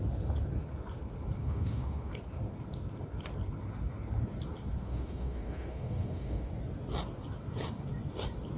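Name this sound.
cicada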